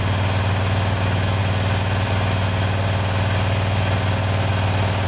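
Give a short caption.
Pontiac 421 V8, bored and stroked to 462 and fed by a Tri-Power three-carburettor setup, running on an engine stand.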